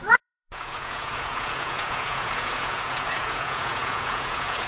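After a short rising cry and a brief gap, chicken adobo's thick soy-based sauce sizzles and bubbles in a frying pan: a steady crackling hiss as the sauce reduces down and is nearly done.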